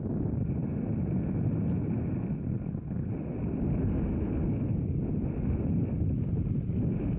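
Steady rumble of a moving vehicle, with wind buffeting the microphone.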